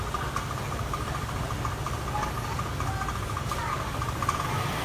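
A steady low mechanical hum, like an engine or motor running, with a faint broken whine above it in the first few seconds and a few faint ticks.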